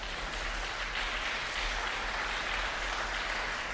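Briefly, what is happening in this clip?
Audience applauding in a concert hall.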